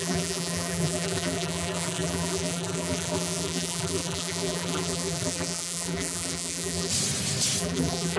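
Repeated scratchy strokes of a hand-held pad rubbing the face of a wooden slab, smoothing down the black polyamide filler in its cracks. A few sharp knocks come near the end.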